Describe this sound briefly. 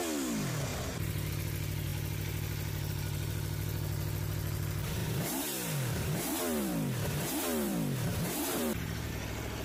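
Aprilia Tuono V4 Factory's V4 engine idling in neutral and being revved on the throttle.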